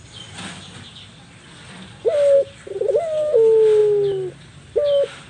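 Female puter pelung (Barbary dove) cooing: a short coo followed by a longer coo that steps down in pitch. The phrase starts again near the end. This is the coo that keepers use to lure male doves.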